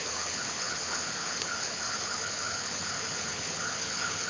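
Steady high-pitched chorus of insects such as crickets, with one faint tick about one and a half seconds in.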